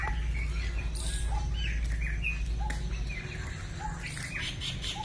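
Small birds chirping: short arched calls repeated about once a second, with some higher chirps mixed in, over a low rumble that fades about halfway through.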